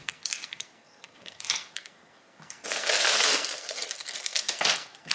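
Thin plastic packaging crinkling as it is handled, in a few short crackles. The longest and loudest stretch comes about two and a half seconds in.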